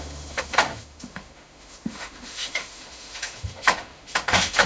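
Office door being opened: scattered light clicks and knocks from the handle and door, with a louder cluster of knocks near the end.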